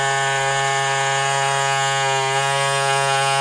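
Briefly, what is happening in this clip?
Handheld electric scalp massager buzzing steadily as it is moved over the head.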